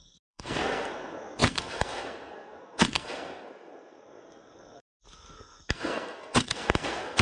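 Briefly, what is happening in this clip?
12-gauge shotgun shots fired at passing doves.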